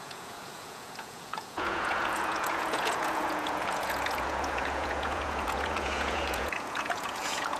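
Tortilla wedges frying in hot oil in a small camp-stove pot: the sizzling starts suddenly about one and a half seconds in as they go into the oil, then carries on as a steady frying hiss with crackles, along with light clicks of metal tongs.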